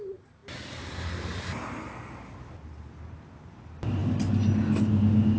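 A car passing on the street, its road noise swelling and fading over about three seconds. About three and a half seconds in, a loud steady low mechanical hum starts abruptly.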